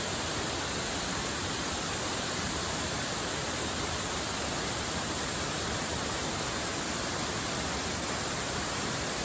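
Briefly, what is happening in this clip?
Water sheeting down a dam's concrete spillway and pouring over the ledge at its foot: a steady, loud rush of falling water, even and unbroken throughout.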